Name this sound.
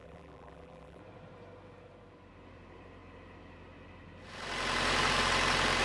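boat engine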